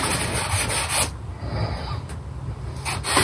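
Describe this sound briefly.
Compressed charcoal stick scratching and rubbing across newsprint in short, faint strokes as shadows are shaded in.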